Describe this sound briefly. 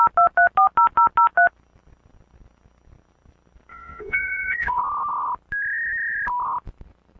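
Dial-up modem connecting over a phone line.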